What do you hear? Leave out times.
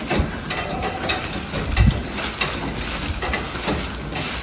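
Cattle barn ambience: Jersey heifers moving at metal feed barriers.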